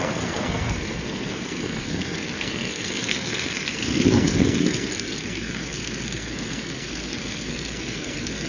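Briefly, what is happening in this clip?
Heavy tropical rain falling steadily on a paved road and leaves, a continuous hiss.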